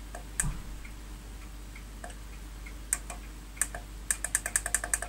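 Small plastic clicks of keys or buttons being pressed. A few come scattered, then a quick run of about a dozen near the end, over a faint steady hum.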